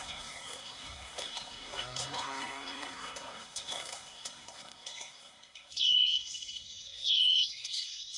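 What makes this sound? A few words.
cattle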